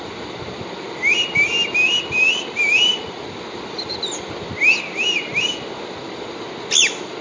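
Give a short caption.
Cockatiel whistling: a series of short high whistles, many rising sharply into a held note, some in quick runs of two or three, over a steady low hum.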